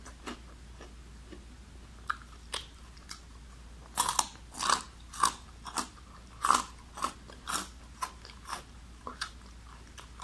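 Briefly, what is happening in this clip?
Close-up chewing of crunchy yellow snack sticks.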